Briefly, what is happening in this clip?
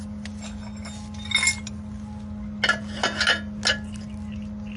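Irregular metallic clinks and clicks of a wrench on a new rear (downstream) oxygen sensor as it is threaded and tightened into the exhaust pipe, over a steady low hum.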